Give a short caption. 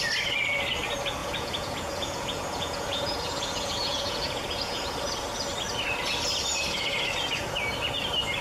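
Songbirds singing outdoors in a run of quick chirps and short trilled phrases that come and go throughout, over a faint steady hum.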